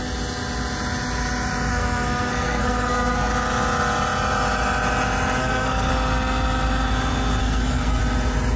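Small quadcopter drone's propellers humming steadily, growing louder from about three seconds in as it flies nearer.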